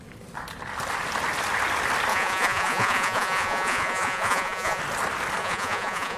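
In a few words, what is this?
crowd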